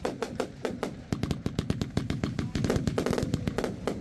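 Lesli Smoke Elephant fireworks compound cake firing: a fast, irregular string of sharp launch and burst bangs, with a tight rapid-fire cluster of reports about three seconds in.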